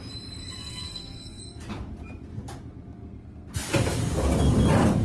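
Inside an electric commuter train car standing at a stop: about three and a half seconds in, the sliding doors open with a sudden loud burst of air hiss and a rumble lasting about two seconds. Before that the car's running noise is low and fading.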